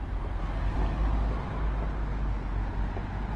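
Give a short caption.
City street traffic.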